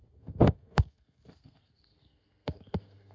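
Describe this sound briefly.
Loud clicks, two of them in close pairs, as the Challenge 16-inch pedestal fan's switch is worked.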